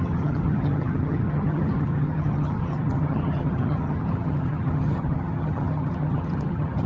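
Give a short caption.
Steady low rumble of city traffic noise, with a few faint ticks above it.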